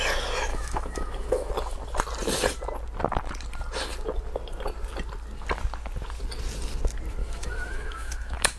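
Close-miked eating sounds: wet chewing, smacking and sucking on soft, sticky pork, with irregular sharp mouth clicks.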